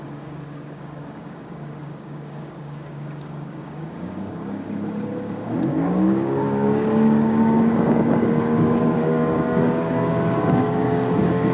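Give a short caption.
Evinrude 115 HO G2 three-cylinder two-stroke outboard accelerating hard from low revs.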